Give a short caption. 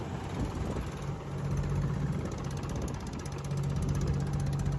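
Diesel engines of a John Deere 5036 and a Mahindra 265 DI XP tractor running under load as the two pull against each other on a chain in a tug-of-war.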